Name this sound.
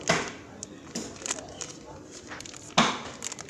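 plastic bag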